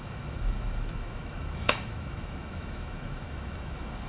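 Steady low room hum with a single sharp click about halfway through.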